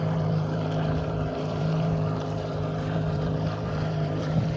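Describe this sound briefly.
Engine of a small motorised outrigger boat running steadily at cruising speed, a constant droning hum.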